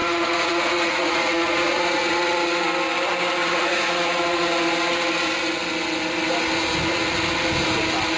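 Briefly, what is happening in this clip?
Large electric octocopter hovering close by: the buzz of its eight propellers and motors makes a steady hum of several tones at once.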